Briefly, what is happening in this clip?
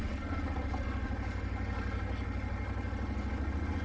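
Can-Am ATV's engine running steadily at a low, even throttle while crawling up a steep, rocky trail.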